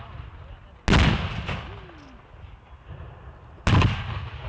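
Two black-powder guns firing blanks, one shot about a second in and another just before four seconds, each a sudden blast that dies away over a second or more.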